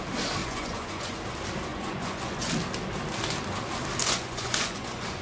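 Plastic courier mailer bag rustling and crinkling as it is handled and opened, with a few sharper crackles, the loudest a little past the middle.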